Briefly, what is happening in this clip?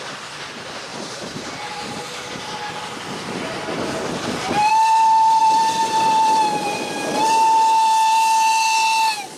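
Narrow-gauge steam locomotive U57.001 working past with a passenger train, its exhaust chuffing.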